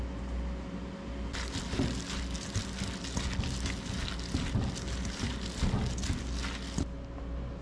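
A plastic-gloved hand tossing and squeezing king oyster mushrooms dressed with ground perilla seed in a stainless steel bowl: wet squishing and glove crinkling with small knocks against the bowl, starting about one and a half seconds in and cutting off with a sharp click near the end.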